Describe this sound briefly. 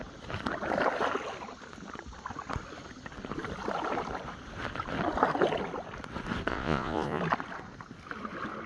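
Kayak paddle strokes.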